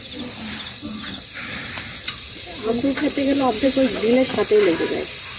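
Marinated chicken pieces sizzling on a grate over live charcoal, a steady high hiss.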